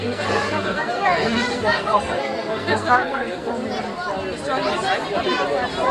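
Several people talking at once in overlapping conversation, too jumbled to make out the words.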